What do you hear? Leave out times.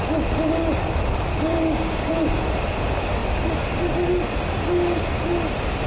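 An owl hooting faintly.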